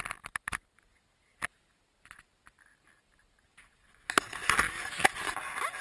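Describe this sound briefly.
Rustling, scraping and several knocks and clicks from a person moving about and handling things.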